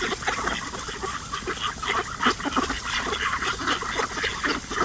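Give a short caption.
A large flock of mallards feeding on the ground: a dense, steady chatter of soft quacks and rapid bill clicks as many ducks peck at once.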